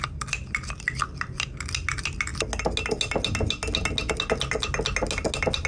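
Wooden spoon stirring sugar into rice vinegar in a small ceramic cup, knocking against the cup's inside in a quick run of light clicks, about five a second, getting faster and denser about halfway through.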